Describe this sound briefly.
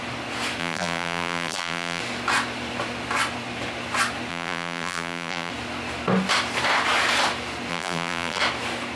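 Playing cards being table riffle-shuffled on a cloth close-up mat: several short riffling rustles, with sharper taps and clicks between them as the halves are pushed together and the deck is squared.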